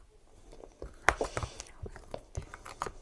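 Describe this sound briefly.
Close-miked mouth sounds of someone eating soft chocolate whipped cream.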